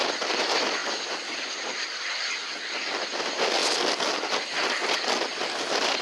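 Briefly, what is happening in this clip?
Strong wind gusting across the microphone, rushing in waves, over the steady engine noise of an Airbus A380 taxiing at low thrust.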